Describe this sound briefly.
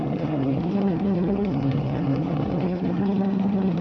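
Engine of the 1929 Sky Car helicopter running steadily, its pitch stepping a few times.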